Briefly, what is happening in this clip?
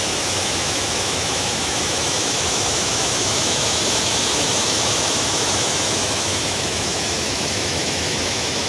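Waterfall rushing in a steady, unbroken roar of falling water.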